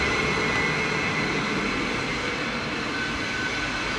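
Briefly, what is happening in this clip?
A small 50 kg welding positioner's electric motor and gear drive running as its turntable rotates: a steady mechanical hum with a few held tones.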